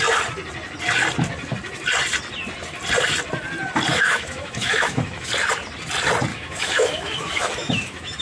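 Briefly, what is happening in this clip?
Cow being milked by hand into a metal bucket.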